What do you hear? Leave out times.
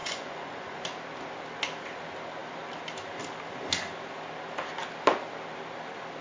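Scattered small clicks and taps of hands handling screws and parts while fitting a spring hanger to an RC truck chassis.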